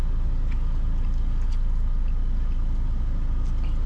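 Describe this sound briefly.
Steady low rumble of road traffic.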